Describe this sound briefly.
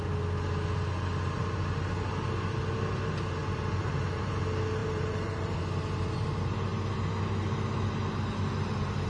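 Hitachi hydraulic excavator's diesel engine running steadily under load as the bucket lifts and swings soil, a low drone with a higher tone over it that swells and fades.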